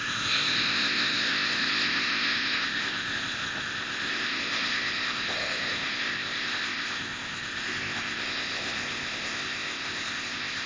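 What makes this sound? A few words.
drone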